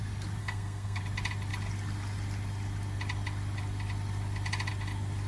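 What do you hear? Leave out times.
Steady low engine hum of a boat's machinery running at a constant speed, with scattered faint clicks.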